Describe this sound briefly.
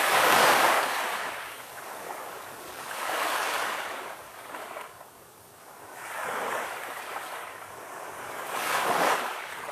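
Ocean surf: waves breaking and washing up a shore.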